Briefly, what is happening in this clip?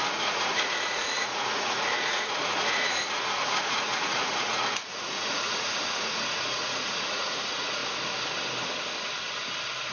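Motor-driven wire wheel spinning and scratching against a freshly forged steel awl-chisel as it is wire-brushed.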